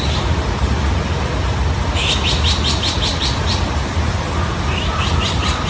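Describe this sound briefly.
Small songbird calling.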